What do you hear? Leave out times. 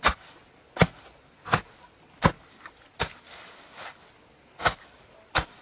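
Repeated chopping.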